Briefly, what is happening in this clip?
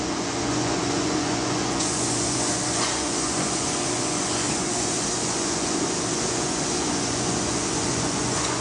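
Cowen 120-frame air-ram honey extractor line running with a steady machine hum.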